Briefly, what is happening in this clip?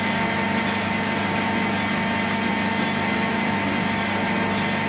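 Small metal-turning lathe running at a steady speed, a constant hum with a steady high whine, while a bronze part is turned in its chuck.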